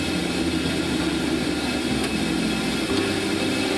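Steady low roar and hum of a commercial kitchen's gas range burning under a stockpot, with the kitchen's ventilation running; no sharp sounds stand out.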